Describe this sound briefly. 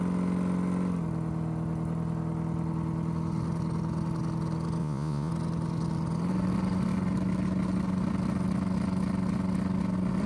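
Drag-racing street car engines run loud at a low idle. They step up to steady raised revs and hold them at the starting line.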